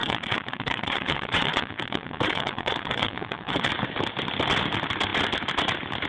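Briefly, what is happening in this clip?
Ground fountain firework spraying sparks: a steady, loud hissing crackle packed with rapid small pops.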